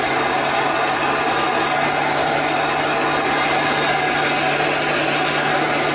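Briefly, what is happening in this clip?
Industrial heat gun running steadily, its motor humming under a constant rush of hot air as it dries fabric ink.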